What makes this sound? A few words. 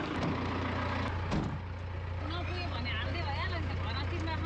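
vehicle engine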